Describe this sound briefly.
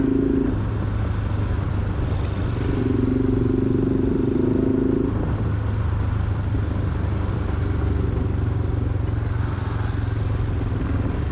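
Yamaha Raptor 350 quad bike's single-cylinder four-stroke engine running while riding.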